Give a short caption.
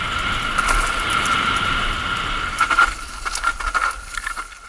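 Mountain bike running fast down a dirt trail: a continuous rough rumble and rattle of tyres and bike over the ground.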